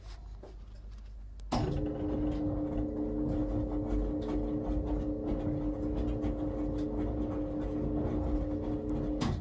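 Wyss Mirella Universal 2000 washing machine's drum motor in its wash cycle: a steady hum stops, pauses for about two seconds with small clicks, switches back on abruptly, runs for about eight seconds, then stops again near the end. The stop-pause-start pattern is the drum's wash rhythm, turning the laundry in one direction and then the other.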